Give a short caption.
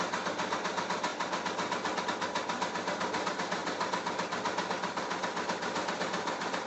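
Yawei HPE servo-driven turret punch press punching sheet metal at high speed: a continuous rapid run of punch strokes, with a steady machine hum underneath.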